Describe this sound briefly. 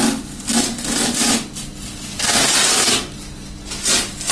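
Masking tape being peeled off the binding of a freshly lacquered archtop guitar body, in a series of short, irregular pulls with brief pauses between.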